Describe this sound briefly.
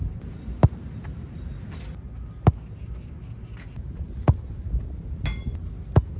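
Footballs kicked one after another on artificial turf.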